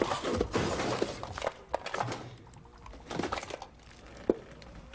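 Clattering and crunching of objects with sharp glassy clinks during a scuffle between two men, densest in the first two seconds, then scattered knocks and one sharp click about four and a half seconds in.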